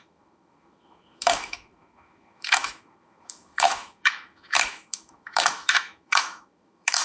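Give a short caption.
Clicky slime made with castor oil, pressed and poked with fingers.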